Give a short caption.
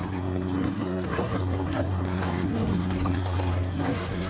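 Small boat motor on a jon boat running steadily at low speed, an even low hum with a few overtones. A few faint clicks and knocks come through it.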